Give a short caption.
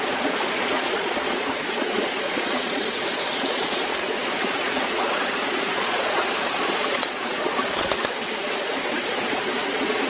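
Water rushing onto a mill's wooden water wheel, a steady bright hiss.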